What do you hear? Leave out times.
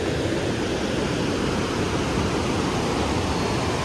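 Alaknanda, a fast mountain river, rushing steadily: an even hiss of water.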